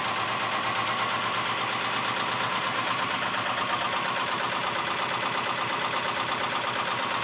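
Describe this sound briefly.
Devson DHS-series 16-ton high-speed power press running continuously, its ram stamping metal strip fed into the die: a loud, rapid, even train of punching strokes.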